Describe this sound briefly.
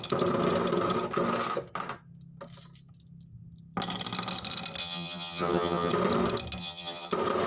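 Glass marbles rolling along a wooden track and clattering into a clear plastic toy truck, piling onto the marbles already inside.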